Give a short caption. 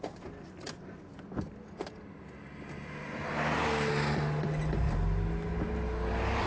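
Porsche 968's inline-four engine and tyres as the car spins out at around 70 mph.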